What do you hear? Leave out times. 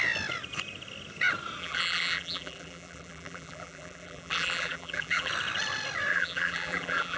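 A flock of gulls calling.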